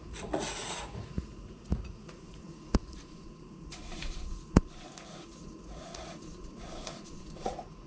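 Kitchen handling sounds: a wooden cutting board scraped on the counter, a few sharp knocks, then the yellow plastic screw lid of a tahini jar twisted open, with short squeaky rubs every second or so.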